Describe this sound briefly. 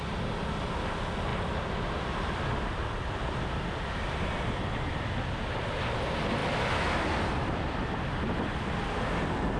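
Wind buffeting the microphone on a moving motorbike, over steady road and traffic noise.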